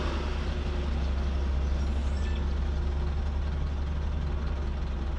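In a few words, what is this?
truck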